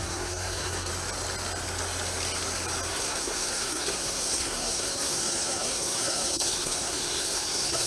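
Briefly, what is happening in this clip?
G-scale model freight train rolling along garden track: a steady rushing hiss of wheels on rail that swells as the boxcars pass close, with a couple of faint clicks.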